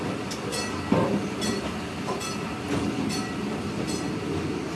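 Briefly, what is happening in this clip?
Narrow-gauge zoo train running, heard from inside an open passenger car: a steady rumble of wheels on track.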